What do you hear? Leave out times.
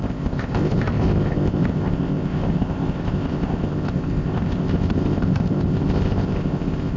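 Vehicle driving along a rough dirt road: a steady low rumble of engine and road noise with a fast, uneven clatter of rattles and knocks from the bumps.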